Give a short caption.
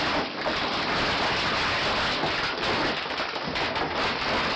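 Empty plastic drink bottles crackling and crunching loudly and without let-up as two dogs wrestle on a heap of them.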